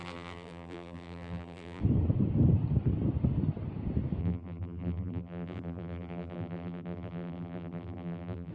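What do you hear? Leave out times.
A few brief clicks and crinkles of plastic bottles being picked up.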